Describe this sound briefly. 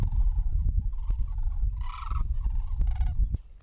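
Sandhill cranes calling: loud, repeated rolling bugle calls, sometimes overlapping, over a heavy low rumble.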